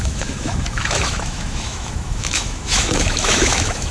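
Rubber boot stomping down through thin shelf ice into shallow water several times, about once a second: the ice cracking and breaking up, with the water splashing and sloshing.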